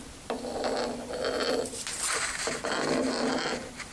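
Pencil scratching on an oak block as it traces around the edge of a paper template, in a few long strokes.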